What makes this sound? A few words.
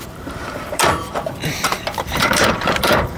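fishing gear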